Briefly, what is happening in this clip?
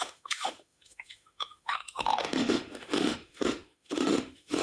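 Hard ice cubes being bitten and chewed.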